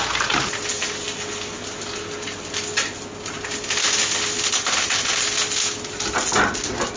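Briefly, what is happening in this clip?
Eggs frying in oil in a pan.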